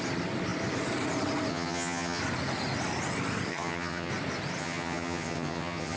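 Radio-controlled rally car running on a dirt track: a steady noisy hiss of motor and tyres on the dirt, with a sharp knock about three and a half seconds in.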